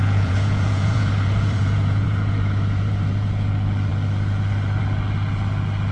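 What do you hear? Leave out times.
Bizon BS Z110 combine harvester's diesel engine and threshing gear running steadily while harvesting, a low hum that fades slowly as the machine moves away.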